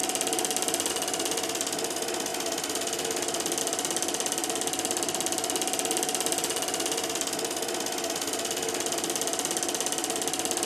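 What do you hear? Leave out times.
Film projector running steadily, its mechanism making an even, unchanging mechanical noise with a faint steady hum, and no soundtrack heard over it.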